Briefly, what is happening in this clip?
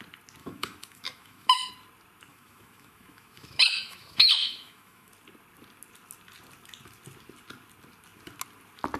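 Red rubber squeaky toy squeaking as a Jack Russell terrier puppy chews it.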